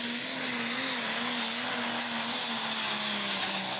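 Case Pro Stock pulling tractor's diesel engine running flat out under full load as it drags the weight-transfer sled. The engine note holds steady, then drops a little in pitch near the end as engine speed falls.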